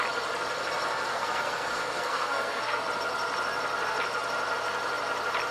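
Metal lathe running steadily, its chuck spinning a stainless steel rifle barrel while a carbide tool turns down the muzzle end: a steady machine whine and hum, with a faint tick about every second and a third.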